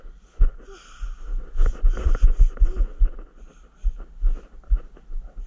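Handling noise on a body-worn camera: irregular low bumps and rustling as the wearer walks barefoot and handles cardboard, with breathing close to the microphone.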